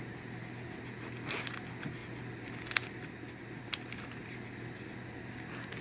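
Jack Russell terrier biting open peanut shells with its teeth: a few scattered sharp cracks and crunches, the loudest a quick cluster near the end.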